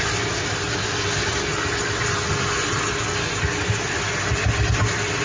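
Chicken pieces sizzling steadily as they fry in spiced masala in a nonstick pan, over a faint steady hum. A few soft low knocks come about four and a half seconds in.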